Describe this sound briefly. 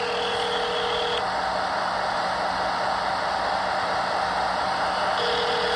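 Telephone ringback tone heard down a phone line.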